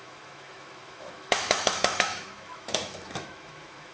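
Wooden spoon and glass saucepan lid knocking against a saucepan. A quick run of about five sharp knocks comes about one and a half seconds in, then two or three more about a second later as the lid is set on the pan.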